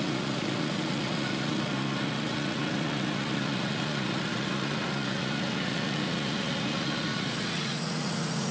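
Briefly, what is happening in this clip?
Wood-Mizer portable bandsaw mill running steadily under load as its band blade makes a shallow levelling cut through a knotty pine log, an even engine hum under a dense hiss from the blade in the wood.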